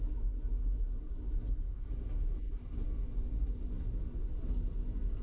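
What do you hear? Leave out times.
Deep, steady rumble of an ITX-MAUM electric multiple unit running along the rails, heard inside the train.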